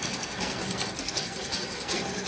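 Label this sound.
tractor engine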